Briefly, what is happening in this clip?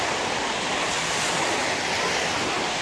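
Small surf breaking and washing up on a sandy beach.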